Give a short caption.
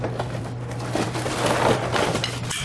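A utility knife slicing through a cardboard box, with the cardboard scraping and rustling in irregular strokes as it is cut and pulled open.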